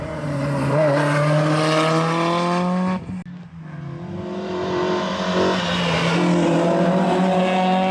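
Historic rally cars' engines accelerating hard, the engine note climbing steadily in pitch; after a brief break about three seconds in, a second car's engine climbs again and falls away near the end.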